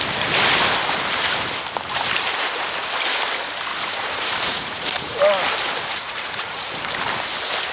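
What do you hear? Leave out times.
Strong, gusty wind buffeting the microphone over choppy river waves washing against the bank; the noise swells and eases with each gust.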